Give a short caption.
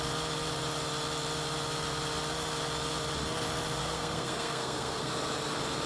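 Syma X8C quadcopter's four brushed motors and propellers whining steadily in flight, picked up by the camera riding on the drone, the pitch shifting slightly now and then as it manoeuvres.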